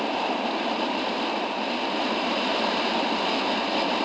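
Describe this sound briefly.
Steady rush of wind over the camera microphone of a moving scooter at road speed, swelling and easing a little, with no distinct engine note standing out.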